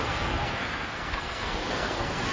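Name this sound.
ocean surf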